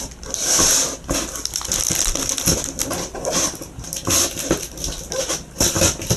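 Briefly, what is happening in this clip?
Clear plastic packaging crinkling and rustling in irregular fits and starts, with scattered light knocks, as wrapped goods are handled and rummaged through.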